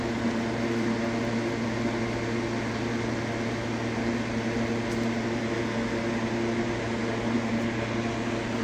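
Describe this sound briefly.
Steady machine hum, several even tones held over a hiss.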